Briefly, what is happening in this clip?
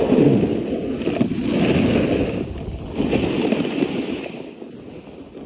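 Snowboard sliding and scraping over packed snow in uneven swells, with wind buffeting the microphone.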